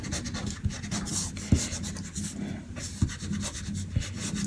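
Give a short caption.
Pencil-top eraser rubbing back and forth on drawing paper: a faint, quick run of scrubbing strokes.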